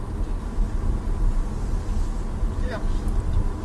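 Low, steady rumble of a car's cabin heard from inside the car, with a brief voice sound about two and a half seconds in.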